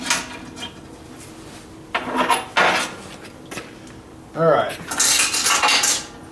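Loose metal motorcycle clutch and primary parts clinking and clattering against each other and a steel bench as they are handled and set down, in several separate bursts.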